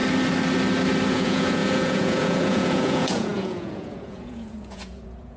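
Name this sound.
fan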